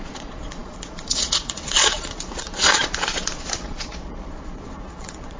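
A foil trading-card pack wrapper being torn open and crinkled, with crackling throughout and two louder rips about two and three seconds in.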